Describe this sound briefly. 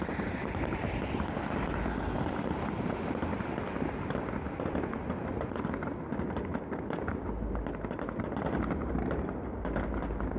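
Aerial firework shells bursting in quick succession: a dense, unbroken stream of bangs and crackles.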